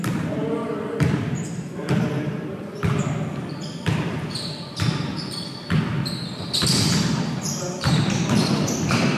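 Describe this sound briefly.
Basketball bouncing on a hardwood gym floor in play, a run of sharp impacts throughout, echoing in a large gym, with players' voices calling out.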